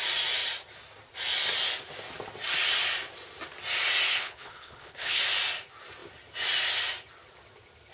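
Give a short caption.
Breaths blown by mouth into the valve of an inflatable swim ring.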